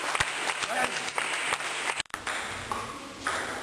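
Table tennis ball clicking against bats and table, a quick irregular series of sharp pings, with voices in a large hall. The sound breaks off abruptly about two seconds in, and a hazier stretch of room noise follows.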